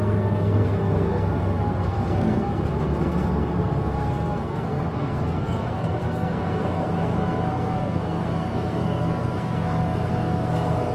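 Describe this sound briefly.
Steady drone of a moving city bus heard from inside the passenger cabin: a low rumble with faint whining tones that slowly shift in pitch as it drives.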